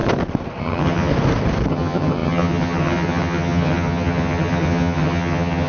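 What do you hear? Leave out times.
Strong storm wind near a large tornado blowing hard across the microphone.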